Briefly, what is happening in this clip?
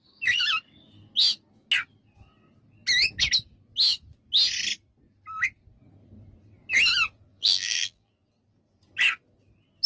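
Oriental magpie-robin singing: short bursts of clear whistled notes that slide up and down, mixed with harsh scratchy notes, separated by brief pauses.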